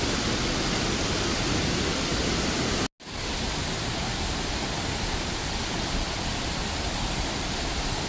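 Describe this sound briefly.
Waterfall and white-water mountain stream rushing loudly and steadily over boulders.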